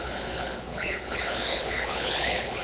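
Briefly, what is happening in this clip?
Two electric RC drift cars running: motor whine rising and falling with the throttle over the hiss of hard drift tyres sliding across foam floor mats.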